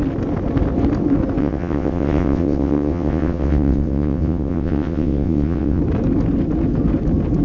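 Wind rushing over the microphone of a handlebar-mounted camera on a road bike at racing speed, with the tyres rumbling over brick paving. Faint scattered clicks and ticks run through it.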